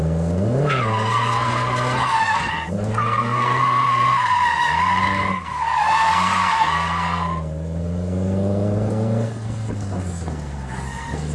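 Nissan 240SX heard from inside the cabin, its engine note rising and falling with the throttle while the tyres squeal as the car slides through the cones. The squeal starts about half a second in, breaks off briefly twice and stops a little before the end, leaving the engine alone.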